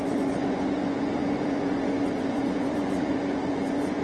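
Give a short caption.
Electric nail drill running at a constant speed with a steady hum, filing down hardened gel on fingernails.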